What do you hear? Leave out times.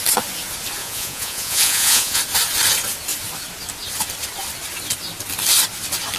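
Napa cabbage leaves being put into a plastic bowl of water with enoki mushrooms: soft splashing and leaf rustling in short scattered bursts.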